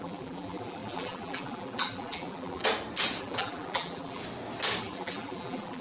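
Several irregular light clicks and taps, spread over a few seconds, over a steady background hum.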